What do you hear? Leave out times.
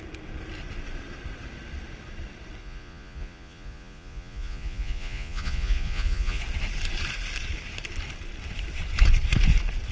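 Mountain bike riding down a dirt forest trail: tyres rolling over the ground with frequent sharp knocks and rattles as the bike hits bumps.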